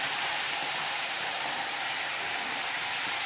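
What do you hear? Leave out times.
Marinated chicken pieces frying in hot oil in a kadhai: a steady sizzle.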